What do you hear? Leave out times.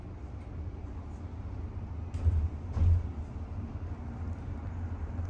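Steady low rumble inside a bus's passenger cabin, with a few short knocks and thumps.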